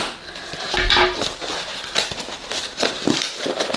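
Cardboard packaging being cut and torn open by hand: irregular crackling, rustling and small clicks. A pair of scissors is set down on a wooden tabletop.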